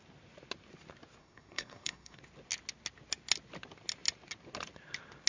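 A small screw being turned with a precision screwdriver into a plastic model aircraft: faint, irregular clicks and creaks as the screw cuts into the plastic, which sounds like something breaking.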